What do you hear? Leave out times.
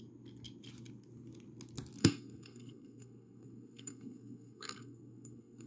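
Plastic Lego bricks being handled and snapped together: scattered light clicks and rattles.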